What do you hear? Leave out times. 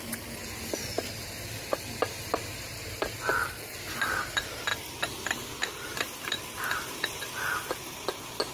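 Metal pestle pounding in a small metal mortar.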